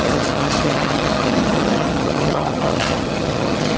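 Sawdust briquette press running: a steady mechanical din with a faint hum, and two sharp knocks about two and a half and three seconds in.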